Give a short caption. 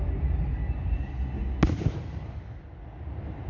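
Aerial firework shells bursting overhead.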